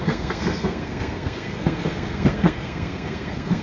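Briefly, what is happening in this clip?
A Sydney Trains V-set double-deck electric train running past at close range: a steady rumble with irregular clacks as its wheels pass over rail joints.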